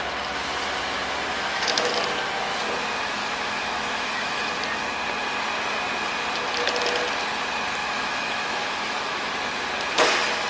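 Crawler crane engine running steadily while it hoists a heavy steel drop weight over a pile, with one sharp metallic clank near the end.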